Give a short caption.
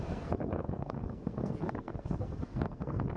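Wind buffeting the microphone at an open car window while driving, in irregular gusts over the rumble of the moving car.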